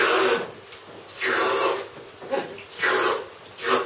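A man slurping with his mouth to imitate eating soba noodles: four noisy slurps, each shorter than the one before, with short pauses between.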